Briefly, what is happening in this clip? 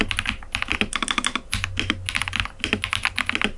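Continuous typing on a Royal Kludge RK84 mechanical keyboard fitted with Akko Radiant Red linear switches: a dense, unbroken run of keystroke clacks.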